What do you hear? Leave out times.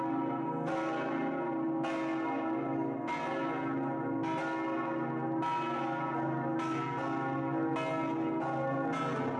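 The full peal of St Mark's Campanile's bronze church bells ringing together, swung in the traditional Venetian 'a slancio' way, with each clapper flying up to strike the upper side of its swinging bell.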